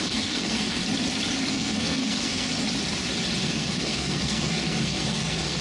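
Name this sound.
stream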